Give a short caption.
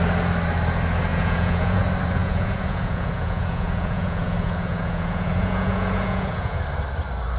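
Bulldozer's diesel engine running under load.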